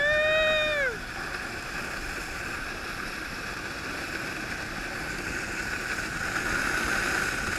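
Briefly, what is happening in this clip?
Plastic sled sliding down a snow slope: a steady scraping hiss.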